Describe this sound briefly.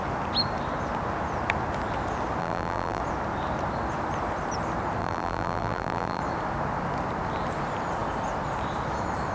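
Songbirds chirping and trilling faintly and high over steady background noise.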